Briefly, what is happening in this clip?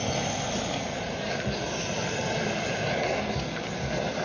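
Handheld butane blowtorch burning with a steady flame noise as it sears food in a foil tray.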